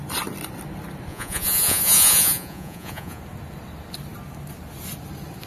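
A short burst of hissing air escaping from a bicycle tyre valve, about one and a half seconds in, as the inflator's hose connector is screwed onto it. Small handling clicks and rustles come before and after.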